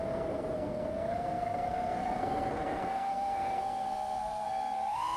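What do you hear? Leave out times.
FPV quadcopter's brushless motors and propellers whining in flight.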